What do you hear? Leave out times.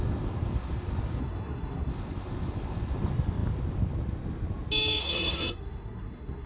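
Wind and road rumble from a moving motorcycle in city traffic.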